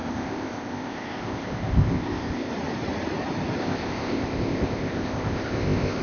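Sea surf breaking and washing over a flat rocky shore: a steady rushing noise. Wind buffets the microphone in low gusts, the strongest about one and a half seconds in.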